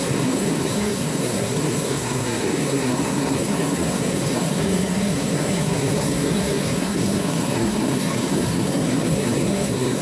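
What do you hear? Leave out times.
Centrifugal chiller compressor running steadily, a loud machine-room drone with a constant high whine, as the compressor loads up with its pre-rotation vanes opening.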